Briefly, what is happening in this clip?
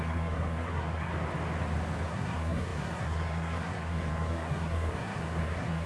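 PKP class ET22 electric freight locomotive standing with its auxiliary machinery running: a steady, loud, low drone.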